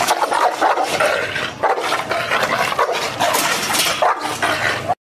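Dog barking repeatedly and aggressively behind a kennel fence. The sound cuts off abruptly near the end.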